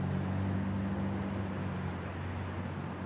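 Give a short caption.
Road traffic: vehicles going by.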